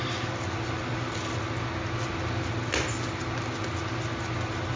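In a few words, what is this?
room tone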